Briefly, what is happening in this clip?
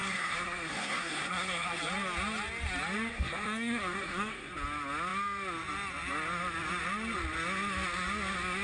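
A 125cc two-stroke motocross bike's engine racing on a dirt track, its revs rising and falling again and again as the rider works the throttle and gears.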